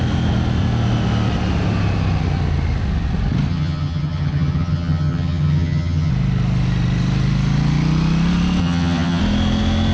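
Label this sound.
motorcycle engine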